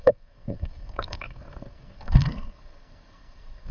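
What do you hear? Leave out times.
Muffled knocks and water movement picked up by a camera held underwater in a river.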